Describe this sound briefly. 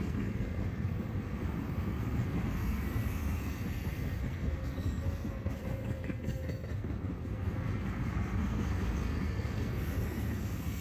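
Freight cars loaded with trash containers rolling past close by: a steady noise of steel wheels on the rails, with repeated clicking as the wheels cross rail joints.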